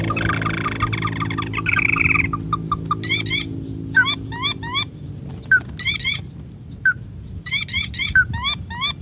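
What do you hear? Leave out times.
Crakes (burung tikusan) calling.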